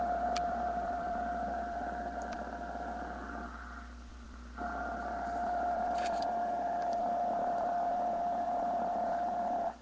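Shortwave drone from a 1936 RCA 5T5 five-tube radio's speaker: a steady held tone over static hiss and a low hum. The tone cuts out for about a second midway, comes back, and breaks off near the end with a few crackles.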